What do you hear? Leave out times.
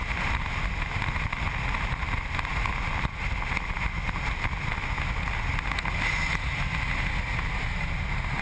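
Heavy wind and road noise buffeting a camera on the front bumper of a Subaru WRX STi at track speed. Underneath, the car's turbocharged flat-four engine rises faintly in pitch through the gears.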